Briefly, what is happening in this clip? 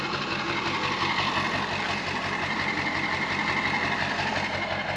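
Tow truck engine idling steadily.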